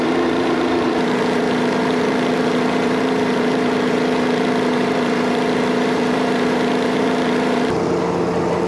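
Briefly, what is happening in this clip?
Twin Detroit Diesel 6-71 two-stroke supercharged diesel engines of a Chamberlain tractor running steadily under load while pulling a wide seeder, a constant multi-note drone.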